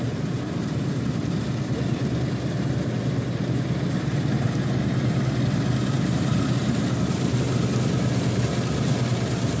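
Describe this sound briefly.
Kartar 4000 combine harvester working in the crop.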